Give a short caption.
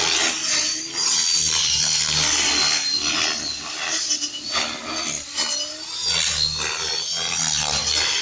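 Align T-Rex 550L electric RC helicopter in flight: rotor blades and motor buzzing and whooshing, the pitch sliding up and down and the level surging and fading repeatedly as the helicopter manoeuvres.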